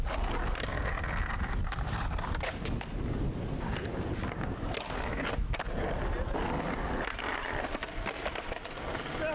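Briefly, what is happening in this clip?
Skateboard wheels rolling on concrete, with the metal trucks grinding along a concrete curb edge in slappy curb grinds and the board clacking against the pavement.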